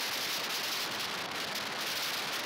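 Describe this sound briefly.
Loud, steady wind rushing over the microphone of a camera held out of a moving passenger train.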